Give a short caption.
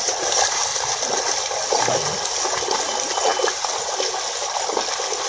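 Muddy water sloshing and splashing as a yoked pair of cattle wade through a flooded rice paddy, dragging a board leveller through the mud.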